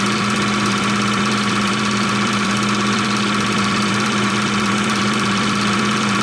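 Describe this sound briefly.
16mm film projector running, a steady mechanical whir with a low hum and a higher whine underneath.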